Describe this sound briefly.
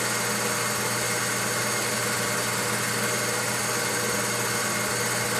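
Steady, unchanging mechanical whir and hum of a running film projector. It is the noise of transferring a silent home movie, not sound from the scenes shown.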